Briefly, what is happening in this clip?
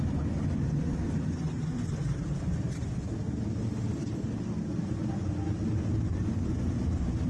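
Motorcycle engines running steadily on a group ride, a continuous low engine sound with no breaks.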